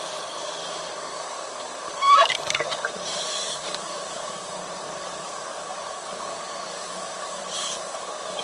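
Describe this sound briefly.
Scuba diver breathing through a regulator, heard underwater.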